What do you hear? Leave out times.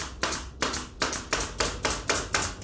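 Scissors snipping through the matted pile of a shag rug.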